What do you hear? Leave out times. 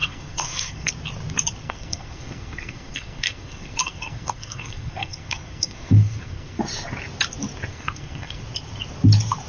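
Gum chewing close to the microphone: an irregular, continuous run of small mouth clicks.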